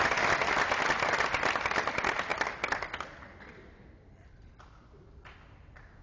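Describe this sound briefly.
Audience applauding.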